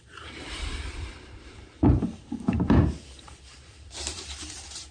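Sneakers being handled and set down on a hard surface: light rustling, then two knocks about a second apart, the second louder, then more rustling.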